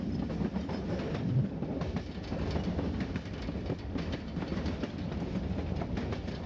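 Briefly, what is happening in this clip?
A freight train heard from on board, hauled by a CFR LDH1250 diesel-hydraulic locomotive: a steady engine and running rumble, with the wheels clicking over rail joints.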